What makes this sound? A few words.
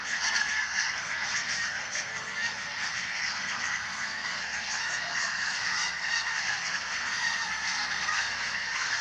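goose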